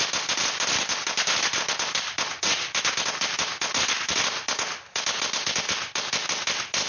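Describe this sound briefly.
A 16,000-shot roll of red firecrackers going off in a continuous rapid crackle of bangs.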